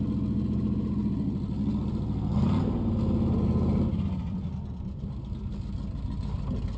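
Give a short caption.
Small-block 350 Chevy V8 in a lifted Chevy Blazer mud truck running off-road.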